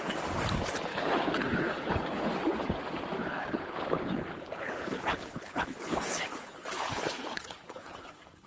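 Marsh reeds rustling and crackling close against the microphone as someone pushes through them, with water sloshing underneath; the sound dies down near the end.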